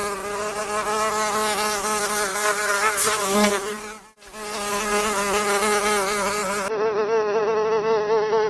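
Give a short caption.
Fly buzzing, a steady wavering drone with many overtones.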